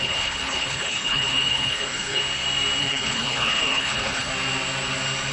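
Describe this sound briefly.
Electric motors and propellers of a small home-built MultiWii multirotor hovering low: a steady high whine over a buzzing hum, swelling slightly in pitch and loudness now and then as the flight controller holds it in place.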